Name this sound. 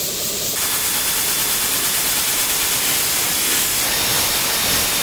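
milling machine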